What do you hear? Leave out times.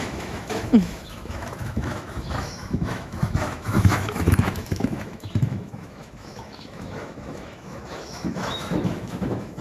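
Hoofbeats of a ridden horse on an indoor arena's dirt footing, growing louder in passes as the horse goes by.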